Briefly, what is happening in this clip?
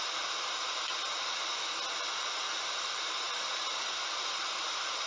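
Steady, even hiss of kitchen background noise, with scattered light clicks and knocks of food preparation on a wooden cutting board and a plastic blender jar.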